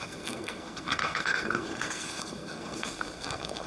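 Pages of an illustrated book being turned by hand: a run of paper crinkles and flicks, busiest about a second in, with one sharp snap near the middle.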